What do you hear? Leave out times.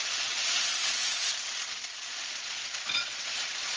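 Sliced onion and mushrooms sizzling steadily in a nonstick frying pan as they are stir-fried.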